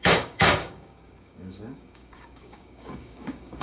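A metal spoon knocked twice against the rim of a frying pan: two sharp clinks about a third of a second apart near the start.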